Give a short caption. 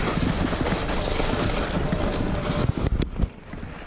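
Steady rushing noise of an e-mountain bike riding a trail of thawing snow: tyres on the wet snow, the bike's running noise and wind on the camera.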